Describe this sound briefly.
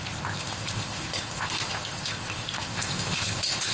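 Small deboned fish deep-frying in hot oil in a metal pot, sizzling and crackling.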